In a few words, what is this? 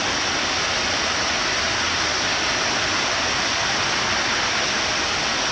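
noise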